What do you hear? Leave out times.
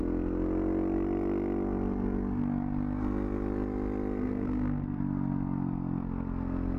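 KTM 690 SMC-R's single-cylinder engine through an Arrow Thunder slip-on exhaust with its dB-killer fitted, ridden on the open road. Its pitch climbs and drops in steps through the first part.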